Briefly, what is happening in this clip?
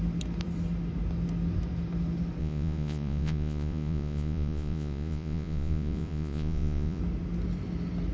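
Cabin noise inside a Ryanair Boeing 737 taxiing after landing: the steady low hum and rumble of the idling jet engines and cabin air systems. A few faint clicks and rattles sound over it.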